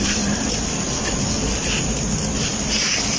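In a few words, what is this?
crochet hook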